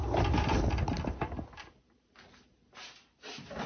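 Handling noise from the camera being tilted down: rubbing and knocks for about the first second and a half, then a near-silent gap, then a few soft clicks near the end.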